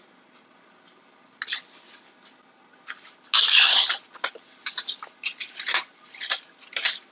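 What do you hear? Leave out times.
Shrink wrap and sublimation transfer paper crinkling and tearing as they are peeled off a freshly pressed tumbler.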